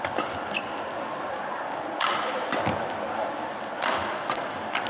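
Badminton rackets striking the shuttlecock during a rally: two sharp hits about two seconds apart, with fainter clicks between them over low arena background noise.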